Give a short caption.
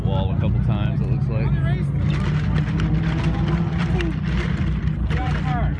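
Car engines running with a steady low drone, with people talking in the background.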